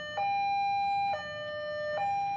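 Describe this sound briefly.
Railway level-crossing warning alarm sounding as the crossing closes for an approaching train.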